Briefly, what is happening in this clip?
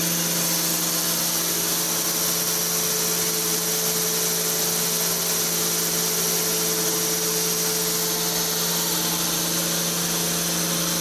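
Internal grinding machine running: the workpiece turns in the chuck while the grinding spindle works inside its bore under flowing coolant, giving a steady machine hum with a thin high-pitched whine.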